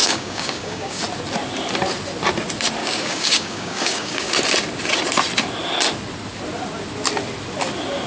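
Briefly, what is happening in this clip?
Soft rustling and light clicks of Pokémon trading cards being slid into clear plastic card sleeves.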